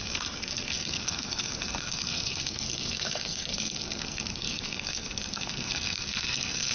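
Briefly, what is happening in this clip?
Bacon grease sizzling in a frying pan on a camp stove as catfish fillets finish frying.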